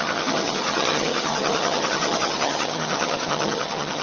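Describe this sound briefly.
Graphite pencil shading on paper: quick back-and-forth strokes making a steady scratchy rasp.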